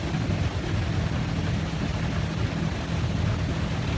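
Motorboat under way: a steady low engine rumble mixed with an even rush of wind and water.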